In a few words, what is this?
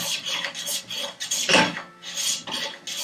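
hand plane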